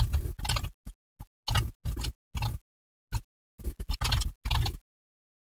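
Typing on a computer keyboard in short bursts of key clicks, with dead-silent gaps between them.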